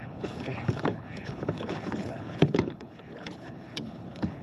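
Scattered knocks and clatter on a plastic fishing kayak, with gear being handled while a hooked bass is landed beside the boat.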